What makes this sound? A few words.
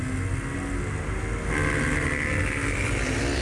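motorcycle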